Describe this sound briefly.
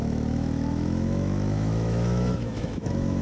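Classic two-stroke Vespa scooter engine running under way, with wind rushing over the microphone.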